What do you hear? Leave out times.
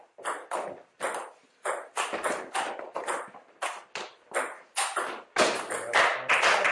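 Table tennis ball in a rally.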